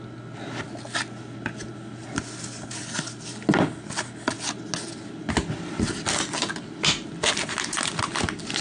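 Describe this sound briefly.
A trading-card pack wrapper is torn open and crinkled, with packaging handled alongside.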